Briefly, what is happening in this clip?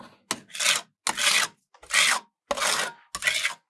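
Metal spatulas scraping across the frozen steel plate of a rolled-ice-cream cold plate in repeated short strokes, with a couple of brief pauses.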